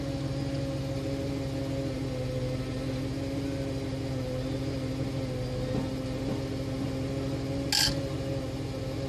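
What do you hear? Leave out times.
Engine idling steadily at a low, even pitch.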